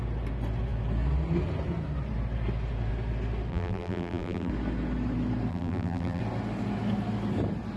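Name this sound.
diesel engine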